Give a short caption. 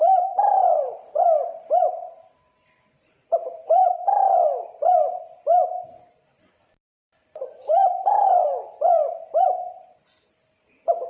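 Spotted dove cooing: seven phrases in a row, each a quick run of about four coo notes.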